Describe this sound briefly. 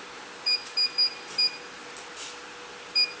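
Control-panel beeps from an Atlantis tea and coffee vending machine: short, identical high beeps, about nine in irregular clusters, one for each button press as the water quantity setting is stepped up in program mode.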